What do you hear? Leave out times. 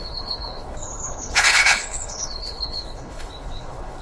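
Blue tit singing.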